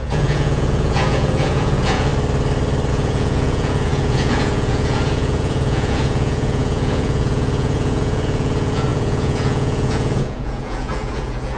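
Construction machinery engine running steadily, with scattered knocks over it; the engine drops away about ten and a half seconds in.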